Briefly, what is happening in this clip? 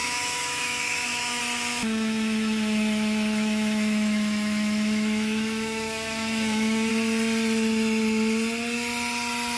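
Portable in-situ crankshaft grinding machine grinding a crankpin of a Wärtsilä 16V32LN engine: its drive motor runs with a steady whine over a hiss of grinding.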